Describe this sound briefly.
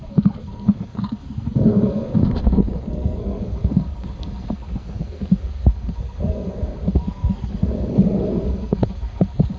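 Muffled underwater sound: a low rumble of moving water with many small clicks and knocks, and a few stretches of louder muffled noise.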